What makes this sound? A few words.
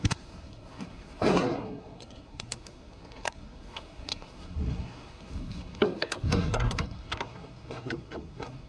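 cordless driver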